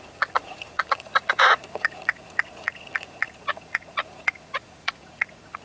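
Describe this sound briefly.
Red-legged partridge calling.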